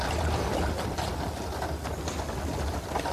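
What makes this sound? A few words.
crowd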